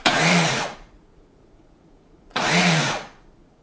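Ninja Auto-iQ blender running a preset program that pulses the blade: two short bursts about two seconds apart, the motor whirring up and dropping away each time as it chops spinach leaves in the jar.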